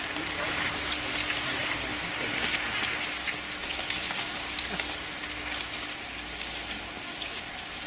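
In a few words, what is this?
voices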